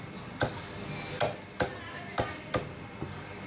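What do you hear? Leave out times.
Butcher's cleaver chopping a black-skinned chicken into pieces on a thick round wooden chopping block.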